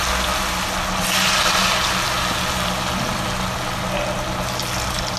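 Flour-coated raw potato sticks deep-frying in smoking-hot oil in a kadhai: a loud, steady sizzle that swells again about a second in, then slowly dies down before cutting off near the end. This is the first fry, taking the potatoes to about 70% cooked before a second fry.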